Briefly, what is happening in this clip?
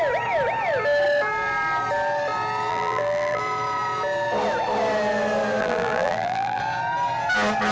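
Several fire engine sirens wailing at once, rising and falling out of step.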